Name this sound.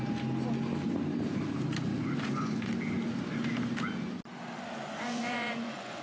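bus engine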